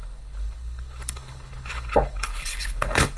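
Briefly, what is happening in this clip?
Irregular small clicks and taps with patches of scratchy rustling, close to the microphone, as small desk objects such as a pen are handled.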